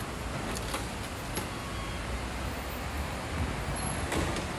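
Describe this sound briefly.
City street traffic rumbling steadily, with a few sharp clicks or knocks.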